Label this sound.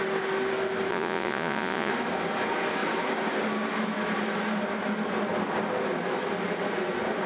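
soundtrack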